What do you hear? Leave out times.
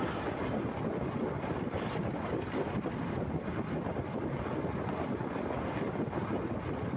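Wind rushing over the microphone of a moving motorcycle, a loud, steady rush of noise with the ride's engine and road noise blended in.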